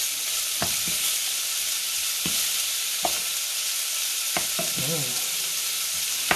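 Diced pork belly frying in a pan with a steady sizzle, stirred with a wooden spoon that knocks and scrapes against the pan now and then. The pan is dry: the meat is frying without giving off water.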